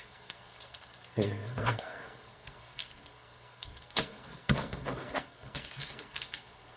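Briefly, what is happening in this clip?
Small metal hardware clicking and tapping as aluminium standoffs and M3 screws are picked from a metal parts dish and fitted to carbon-fibre frame plates.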